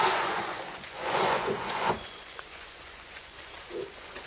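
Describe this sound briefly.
Corrugated cement roofing sheets knocking and scraping as they are slid off a stack and onto an earth bank.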